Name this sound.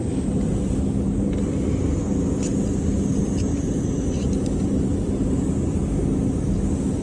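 rumble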